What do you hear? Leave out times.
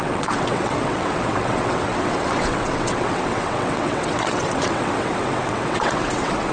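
Steady rush of running water.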